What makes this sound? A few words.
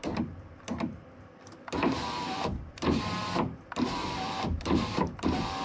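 power window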